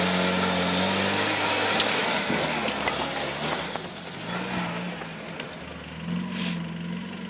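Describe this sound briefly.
UAZ-469 off-roader's engine revving up and down as it pushes through deep water, with water splashing around the wheels.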